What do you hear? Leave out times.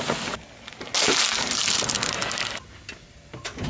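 Car tyre rolling over and crushing small objects on asphalt.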